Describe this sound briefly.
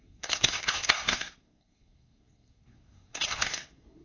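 Plastic cat teaser toy gun firing its feather and ball out on a cord and snapping them back into the body: three bursts of rapid plastic clicking.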